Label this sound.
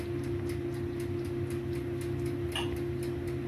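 ticking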